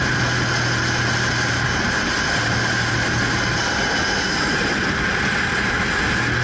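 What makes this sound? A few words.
vehicle engine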